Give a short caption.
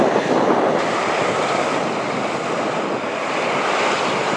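Jet airliner engines running with a steady, loud roar.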